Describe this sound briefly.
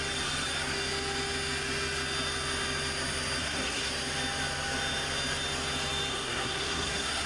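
Dirt Devil Quick Flip Pro cordless handheld vacuum running steadily with its powered brush attachment, drawn over a carpet mat: a steady motor whine over rushing air.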